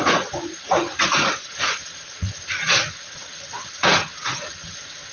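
Chicken feet and eggs simmering in a thick soy and black-pepper sauce in a nonstick frying pan: irregular bubbles popping and spluttering over a low hiss, the loudest pop about three and a half seconds in.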